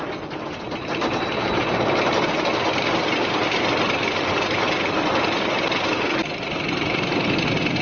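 Roller coaster train running on RMC I-Box steel track over a wooden support structure: a steady, loud rattle of wheels on track, dipping briefly about half a second in.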